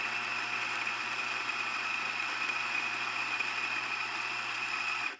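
Eureka Mignon Notte flat-burr espresso grinder running as it grinds coffee beans: a steady motor whine with a high tone over a low hum, fairly quiet and slightly high-pitched. It stops about five seconds in.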